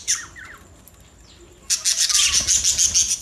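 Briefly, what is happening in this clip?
A flock of budgerigars chattering: repeated bursts of fast, scratchy chirps and warbles with short pauses between them, and a few brief whistles.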